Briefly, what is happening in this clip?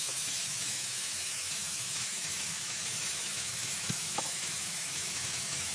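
Raw ground beef and shredded ginger sizzling in a hot nonstick pan while being stirred with a wooden spatula: a loud, steady hiss.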